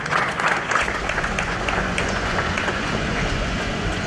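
Audience applauding: a burst of clapping that thins to scattered claps and dies away.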